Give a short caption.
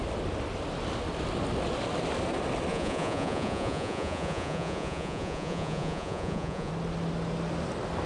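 Four Mercury 400 outboard engines on an Invincible center-console boat run with a steady low drone as the hull drives through choppy inlet waves.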